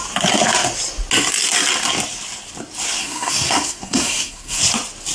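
A spoon stirring chopped apple, pear and plum into cream in a plastic bowl: soft, irregular scrapes and clicks of the spoon against the bowl and the wet fruit pieces.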